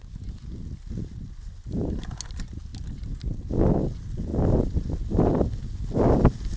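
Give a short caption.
Mountain bike descending a bumpy dirt forest trail.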